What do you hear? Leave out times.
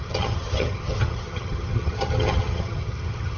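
Kitchen clean-up.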